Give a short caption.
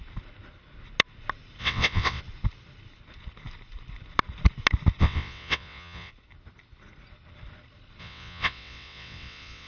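Santa Cruz Nomad mk2 full-suspension mountain bike descending a dry dirt trail: tyres running over dirt and gravel under a steady low rumble, with many sharp rattles and knocks from the bike over bumps.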